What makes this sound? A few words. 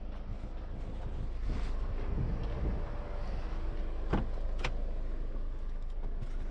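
car engine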